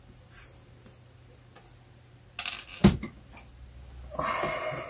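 Handling noises from working on the opened drill housing: a few faint clicks, a short scrape, a sharp knock about three seconds in, then a brief rustle near the end.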